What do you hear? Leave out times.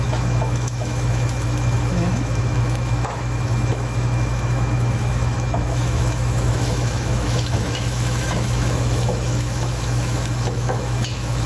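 Wooden spatula stirring garlic and onion sautéing in a little oil in a pot, with scattered clicks and scrapes of the spatula against the pot, over a steady low hum.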